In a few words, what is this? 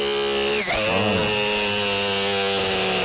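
buzzing tone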